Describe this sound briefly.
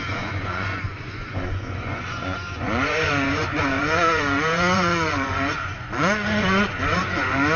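Motocross bike engine heard from a camera mounted on the bike, revving up and down rapidly as the rider works the throttle around the track, over a steady low rumble with occasional sharp knocks.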